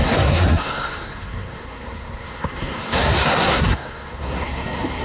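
Small waves washing up onto a sandy shore in two surges about three seconds apart, over a steady low hiss of water.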